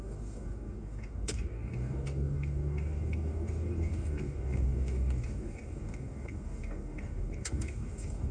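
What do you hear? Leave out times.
A car driving, heard from inside through a dashboard camera: steady engine and road noise whose low hum swells and eases as the car speeds up and slows.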